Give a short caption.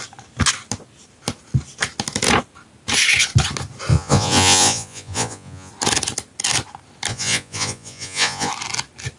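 Sheets of a thick pad of printed background paper being flipped through by hand: irregular paper rustles and flicks, some sharp and some soft.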